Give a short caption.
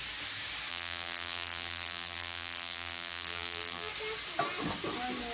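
Sliced mushrooms hitting hot oil in a pan on a gas stove, setting off a loud, steady sizzle that starts suddenly and keeps going as they fry.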